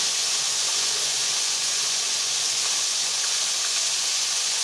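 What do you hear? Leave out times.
Hot oil sizzling steadily in a pan as chicken pieces fry.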